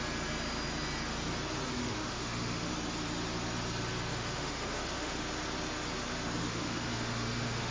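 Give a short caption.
Sawmill running steadily.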